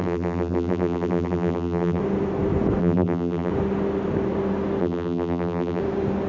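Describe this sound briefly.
Ferry engines running with a steady low hum, with wind noise on the microphone.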